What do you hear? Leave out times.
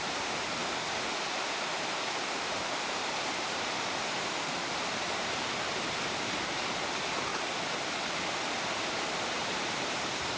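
Waterfall, partly frozen, rushing steadily: one constant, even hiss with no change.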